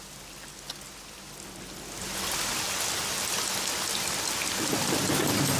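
Rain fading in about two seconds in and building to a steady fall, with heavier drops striking from about four and a half seconds in. Before it, faint ticks about once a second.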